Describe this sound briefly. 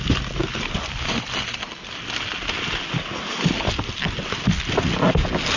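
Rustling and handling of a roll of GAF Stormguard leak-barrier membrane being positioned on a roof.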